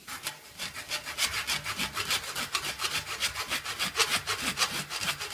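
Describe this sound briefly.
A knife blade sawing back and forth through the tightly wound yarn of a baseball's centre, toward the small, hard core.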